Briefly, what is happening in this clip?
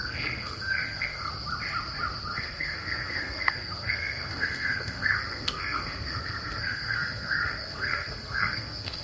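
Forest ambience: birds calling over and over with short repeated chirping notes, over a steady high-pitched insect drone.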